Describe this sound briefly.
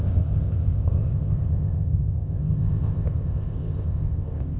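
2007 Toyota FJ Cruiser's 4.0-litre V6 engine working under load as the truck climbs a steep dirt hill.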